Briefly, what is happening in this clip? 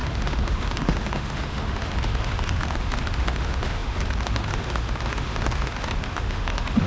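Light rain falling steadily, with many small scattered drop taps.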